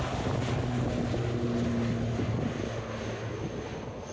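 ATR 72-600 turboprop airliner's engines and propellers running, a steady drone with a low hum that fades about three seconds in. A faint high whine comes in near the end.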